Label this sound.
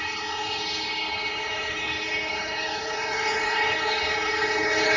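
train horn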